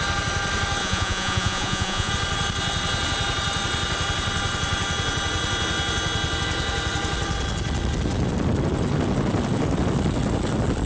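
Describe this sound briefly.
Helicopter in flight heard from inside the cabin: a steady, loud rotor and engine noise with a layered, high whine of gearbox tones.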